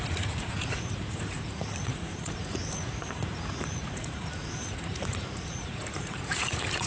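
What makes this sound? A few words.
water splashing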